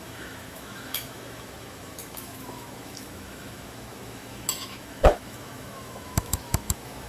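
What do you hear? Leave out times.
Metal spoons clinking against ceramic bowls while two people eat: about nine scattered sharp clinks.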